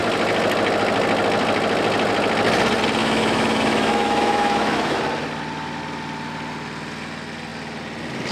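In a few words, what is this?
ride-on mower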